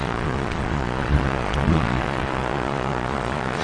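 Wind on the microphone, a steady rushing noise, with a faint steady low hum underneath.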